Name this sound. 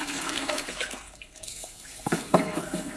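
water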